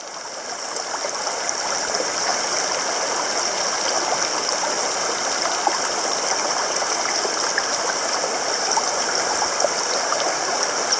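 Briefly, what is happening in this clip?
Mountain stream running over a shallow, stony riffle.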